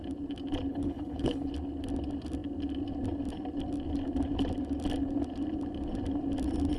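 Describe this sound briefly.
Bicycle riding over rough, patched asphalt, heard through a handlebar-mounted action camera: a steady rumble and hum from the tyres and frame, with scattered rattles and clicks from the bike and mount.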